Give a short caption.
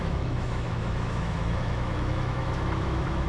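Semi-truck's diesel engine pulling away and driving slowly, heard from inside the cab.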